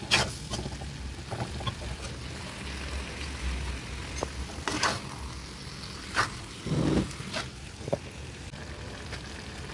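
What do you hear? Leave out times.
Steel spatula stirring and scraping beef roast in a clay pot, in a few separate strokes, over a low sizzle of the meat frying.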